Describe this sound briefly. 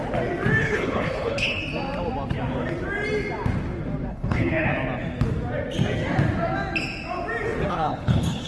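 Basketball game sounds echoing in a large gym: a ball bouncing, sneakers squeaking on the hardwood floor and indistinct voices.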